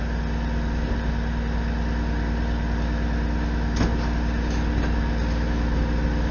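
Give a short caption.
Truck engine running steadily while a self-unloading trailer's moving floor pushes a load of sawdust out of its rear, with scattered clanks and knocks.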